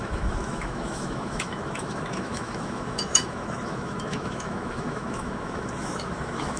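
Someone eating noodles from a cup: quiet eating sounds with faint utensil clicks against the cup, and one sharper clink about three seconds in, over a steady low background hiss.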